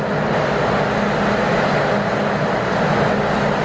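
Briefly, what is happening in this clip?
Steady drone of heavy machinery aboard a container ship during crane unloading, with a low hum and a few faint metallic knocks.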